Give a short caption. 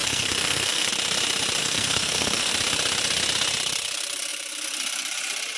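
IFB front-load washing machine's drum motor running and sparking.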